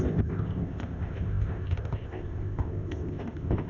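A steady low background rumble, like distant traffic, with faint scattered clicks and rustles over it and a slightly louder rustle right at the start.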